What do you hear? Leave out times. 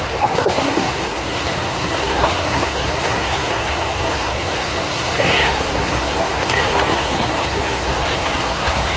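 Shallow stream running over rocks, a steady rush of water.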